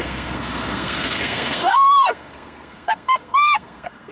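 Rushing spray of a vehicle driving through a flooded stretch of road. It rises for about two seconds and cuts off sharply, and is followed by several short, high-pitched cries.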